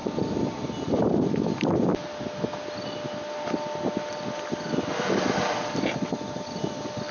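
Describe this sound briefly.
Wind gusting on the microphone, with scattered knocks from handling the camera and a faint steady hum underneath; the aircraft engine is not running.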